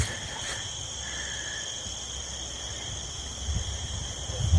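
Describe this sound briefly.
Crickets trilling faintly and steadily, an unbroken high-pitched tone.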